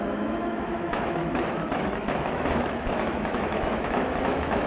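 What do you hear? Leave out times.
Stunt cars running hard and sliding.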